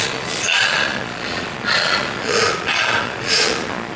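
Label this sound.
breathing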